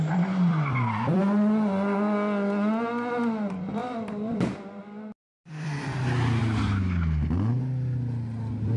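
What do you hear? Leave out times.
Rally car engines revving hard, their pitch climbing and dropping again and again through tight hairpin bends, with tyres skidding.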